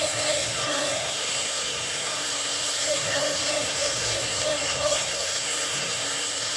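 CNC router spindle running and cutting into a wood board: a steady machining noise with a high hiss, and faint tones that come and go as the head moves.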